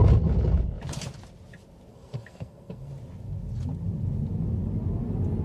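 Tyre and road rumble inside a Tesla Model 3 Standard Range Plus braking hard on Falken tyres, dying away about half a second in as the car comes to a stop. After a short lull the car pulls away, the rumble building again with a faint rising electric-motor whine.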